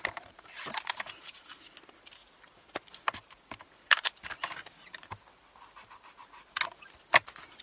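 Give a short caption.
Scattered sharp clicks and taps with short bouts of rustling: round magnets and the hinged clear lid of a magnetic stamping platform being handled while a sentiment stamp is set and pressed onto a strip of card.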